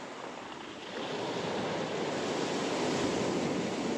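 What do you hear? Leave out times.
Sea waves breaking and washing up a pebble beach, the surf swelling and fading in about four surges.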